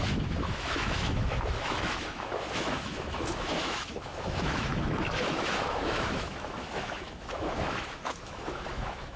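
Wind buffeting the microphone: a rushing noise, heaviest in the low end, that swells and eases in gusts. There are a couple of brief clicks, about three and a half seconds in and near eight seconds.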